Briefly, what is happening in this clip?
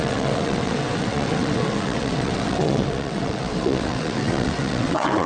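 Bowling alley sounds.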